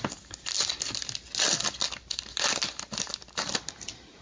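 Plastic wrapper of a Topps Star Wars trading-card pack torn open and crinkled by hand: a string of irregular tearing and crackling noises, loudest about one and a half seconds in.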